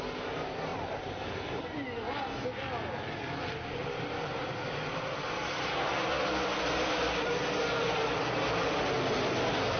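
A field of dirt-track modified race cars running laps, several engines revving together with rising and falling pitch as cars pass, a little louder from about six seconds in.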